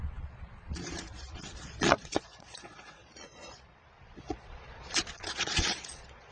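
Head of garlic knocked and crushed under a palm on a wooden cutting board. There are sharp knocks about two seconds in, then a harder hit near the end with a second of crackling as the papery skin splits and the cloves break apart.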